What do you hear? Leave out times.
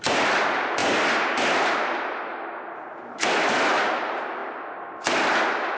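Rifle shots fired on an indoor shooting range.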